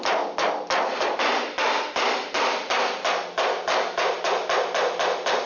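Curved body hammer beating on the underside of a 1964 Volkswagen Beetle's steel roof panel, about four quick blows a second, each ringing the sheet metal. The hammer is struck and dragged across the metal to stretch it and push a caved-in low spot back out, working without a dolly.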